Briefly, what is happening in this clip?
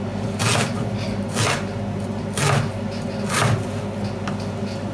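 Kitchen knife chopping an onion on a wooden cutting board.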